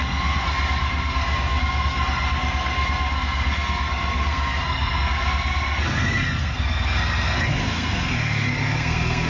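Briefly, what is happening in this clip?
Honda ST1300 Pan European's V4 engine idling.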